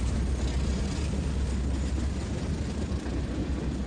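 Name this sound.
freight train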